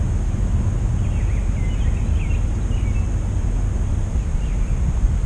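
Outdoor field-edge ambience: a steady low rumble of wind on the microphone, with a few faint, distant bird chirps in the first half.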